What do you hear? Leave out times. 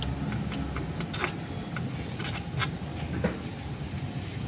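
Scattered light metallic clinks and taps from hand tools and metal parts being handled at an engine, over a steady low hum.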